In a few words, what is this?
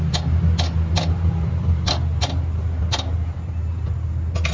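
electrode holder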